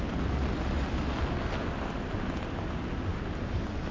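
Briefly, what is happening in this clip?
Steady rain on a city street: an even wash of rain noise over a low, unsteady rumble of wind on the microphone.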